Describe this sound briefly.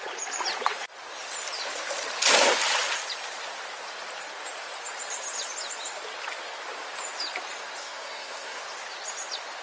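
Steady rushing of river water, with birds chirping high and briefly at intervals.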